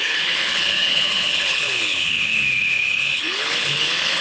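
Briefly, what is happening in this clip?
Mains angle grinder with an abrasive cut-off disc cutting into the hardened shackle of a Litelok X1 lock, preceded by a few small clicks as the disc is fitted.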